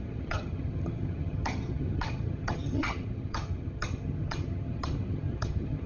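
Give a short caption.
Large plastic toy building blocks clicked and knocked together by a toddler's hands: about fourteen sharp plastic clicks at uneven intervals, over a low steady background hum.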